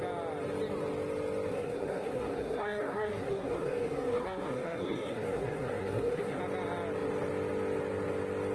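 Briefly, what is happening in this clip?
Fire truck's engine and water pump running steadily at an even speed, with a continuous, unchanging note. Voices can be heard talking underneath.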